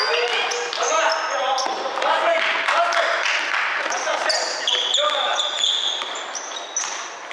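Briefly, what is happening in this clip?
Basketball game sounds in a gym hall: players shouting and calling to each other.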